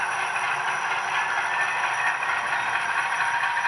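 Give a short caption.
HO scale sound-equipped diesel locomotives running past, their LokSound decoders playing a steady diesel engine sound from small onboard speakers, mixed with the running noise of the model coal train on the track.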